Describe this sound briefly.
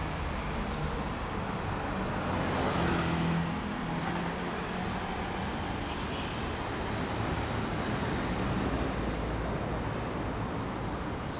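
City street traffic.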